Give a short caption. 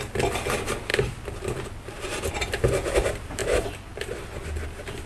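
Cotton wick and metal wick tube of a kerosene stove being handled and pressed into the stove body: soft fabric rubbing and scratching, with scattered sharp clicks and taps of metal.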